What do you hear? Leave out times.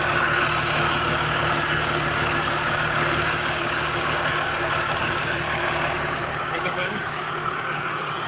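Mercedes GL 350 CDI's V6 diesel engine idling steadily, heard close up in the engine bay, running after a new fuel filter has been fitted and bled of air.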